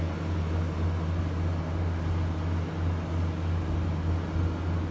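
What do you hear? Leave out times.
Heavy hydraulic excavator's engine running with a steady low drone while it digs and loads wet dredged mud.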